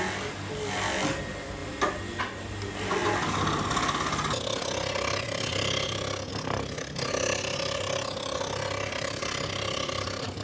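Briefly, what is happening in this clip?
Scroll saw running and its reciprocating blade cutting a spiral spring pattern through a wooden disc, with a steady buzz.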